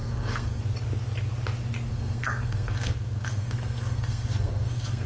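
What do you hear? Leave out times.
A person chewing soft fresh-cream cake close to the microphone.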